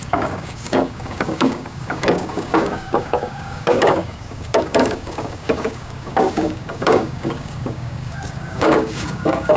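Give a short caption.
Green bamboo poles knocking and clattering against each other as they are dropped and pushed into a row on the ground: scattered sharp wooden knocks.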